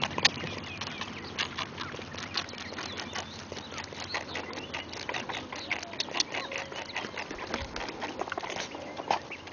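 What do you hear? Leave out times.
Two Nigerian Dwarf goat kids sucking hard on bottle nipples: a dense run of quick wet smacks and slurping clicks, with a few sharper clicks standing out.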